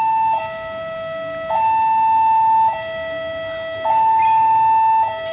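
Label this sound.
level crossing alarm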